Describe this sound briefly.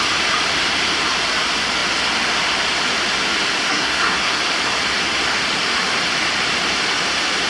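Heavy thunderstorm rain pouring down steadily, an even hiss.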